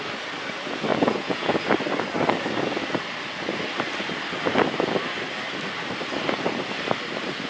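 Twin jet engines of a Boeing 767 airliner at takeoff power as it lifts off and climbs away: a steady roar with an uneven crackle running through it.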